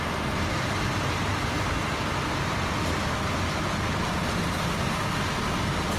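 Concrete mixer truck's diesel engine running steadily while the truck discharges concrete down its chute, a continuous low rumble.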